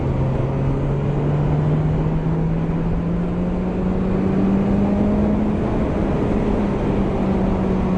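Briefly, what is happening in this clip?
Motorcycle engine under way, revs climbing in one gear and dropping at two upshifts, with heavy wind noise.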